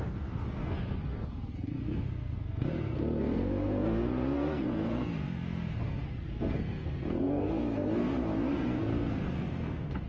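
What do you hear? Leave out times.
Enduro motorcycle engine ridden hard on a dirt trail, its revs climbing and dropping again and again as the rider accelerates, shifts gear and backs off.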